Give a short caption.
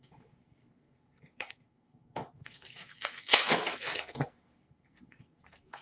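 Trading cards handled and sorted by hand: five spells of papery rustling and sliding as the cards are flipped through, with light clicks and taps between them.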